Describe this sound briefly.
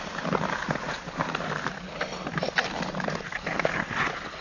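Ice skate blades scraping and clicking on rough frozen-lake ice.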